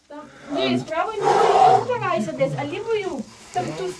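A man's voice groaning and straining with effort as he squeezes his body through a tight cave crevice. It starts about a second in, is loudest and roughest near the middle, and tails off before the end.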